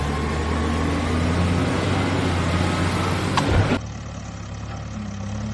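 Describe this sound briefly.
Motor-vehicle engine sound running.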